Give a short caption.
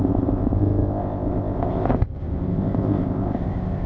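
Dirt bike engine running under way on a sandy trail.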